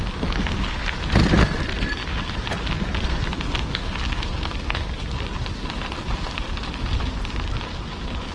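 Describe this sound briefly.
Bicycle tyres crunching and crackling over a gravel rail trail while riding, with wind rumbling on the action camera's microphone.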